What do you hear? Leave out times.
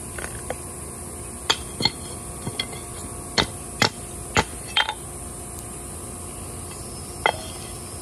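Ingot mold flipped with tongs and knocked against a flat stone to drop out a cast aluminum ingot.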